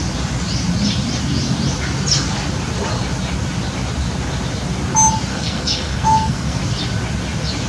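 Small birds chirping in short, scattered calls over a steady low background noise, with two brief, louder clear notes about four and a half and five and a half seconds in.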